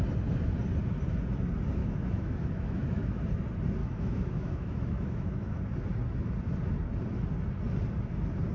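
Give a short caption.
Steady low rumble of a car being driven: road and engine noise with no letup.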